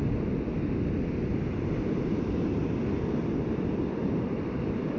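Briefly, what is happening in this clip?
Steady rush of surf washing up the beach, mixed with wind buffeting the microphone.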